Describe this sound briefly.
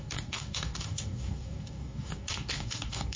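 Oracle cards being handled off camera: light crisp clicks and snaps come in scattered clusters.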